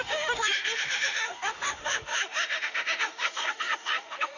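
A man and a woman laughing hard together in quick, choppy pulses while sitting on a vibration plate. The sound cuts off abruptly near the end.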